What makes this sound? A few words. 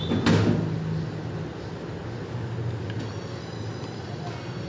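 knock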